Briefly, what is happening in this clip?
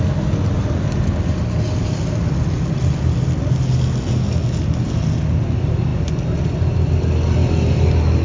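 Steady rumble of road traffic and engines.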